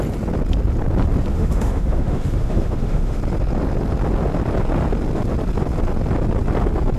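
Loud, steady wind buffeting the microphone of a phone carried on a bicycle riding fast downhill.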